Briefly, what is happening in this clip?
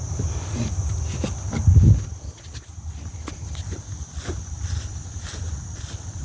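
A steady high drone of crickets with the low rumble and rustle of a phone being carried while walking through brush.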